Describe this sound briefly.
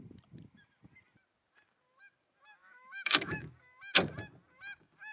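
Beretta Model 1934 pistol clamped in a vise and fired remotely by a pull cord.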